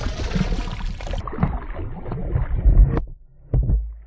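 A hooked bass thrashing and splashing at the water's surface while being landed. The splashing is loudest in the first second and a half, dies down after about three seconds, and is followed by a couple of short knocks.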